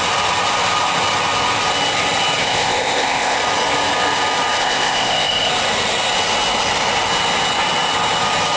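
Electric heat gun running steadily, its fan blowing hot air with a constant rushing sound and a faint steady whine.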